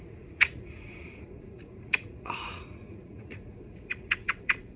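Kisses on a cat's head: short, wet lip smacks, one at a time at first, then four in quick succession near the end.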